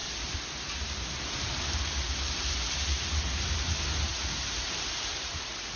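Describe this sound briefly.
Hurricane rain falling steadily, a continuous hiss.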